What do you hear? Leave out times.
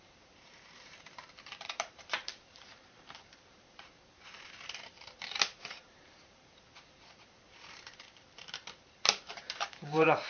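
Scissors snipping through thin pizza-box cardboard, in several short runs of cuts with pauses between.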